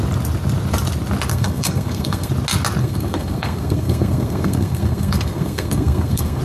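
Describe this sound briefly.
Wood fire burning under a cooking pot: a steady low rush of flames with scattered sharp crackles and pops.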